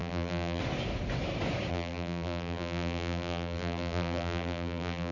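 Indian Railways passenger train coaches rolling across a steel girder bridge: a steady, loud rumble and clatter of wheels on the rails.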